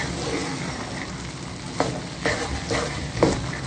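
Wooden spatula stirring thick atta halwa in a nonstick kadai over a low sizzle of ghee, with wet scraping strokes against the pan about twice a second from about two seconds in. The halwa is being cooked and stirred until the ghee separates.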